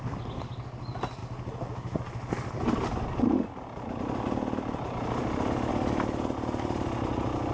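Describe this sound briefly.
Off-road dirt bike engine under way, its note rising and falling with the throttle.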